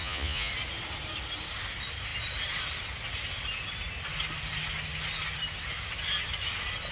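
A huge flock of black birds, thousands strong, calling all at once: a steady din of many small overlapping high-pitched calls.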